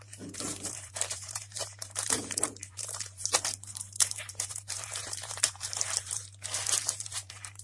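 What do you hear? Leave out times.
Plastic earbud packaging handled with rubber-coated work gloves: a grey plastic tray and small clear film bags rustling, crinkling and scraping in irregular bursts. A faint steady low hum runs underneath.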